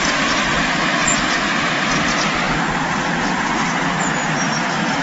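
A steady low rumble of background noise, with a few faint high chirps.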